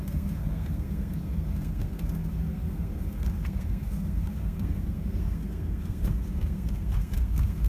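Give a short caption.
Airbus A320 cabin noise during the landing rollout: a steady low rumble from the wheels on the runway and the decelerating airframe, with scattered sharp clicks and rattles.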